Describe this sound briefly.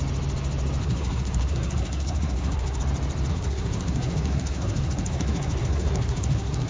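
Helicopter engine and rotor noise heard inside the cabin in flight: a loud, steady low drone that does not change.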